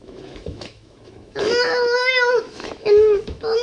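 A young child's high-pitched wordless vocalising: one drawn-out call lasting about a second, then two shorter calls near the end.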